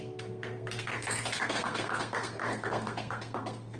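A small audience clapping as the band's final chord rings out and fades; the applause begins sparsely, swells about a second in and dies away near the end.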